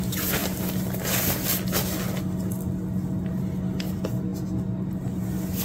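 Tent fabric rustling and scratching under a hand working over the stove jack patch. The rustles come thickly in the first couple of seconds, then only a few faint ones, over a steady low hum.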